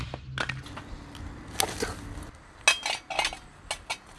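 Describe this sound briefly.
Camp-cooking handling sounds at a small folding wood stove: a string of sharp clicks, knocks and wooden cracks as kindling sticks, a metal pan and a wooden spatula are handled.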